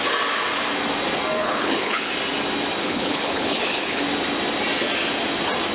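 Pepper decorticator, driven by a single-phase electric motor, running steadily with a continuous dense mechanical noise and a faint hum.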